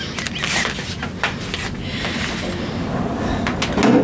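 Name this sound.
newspaper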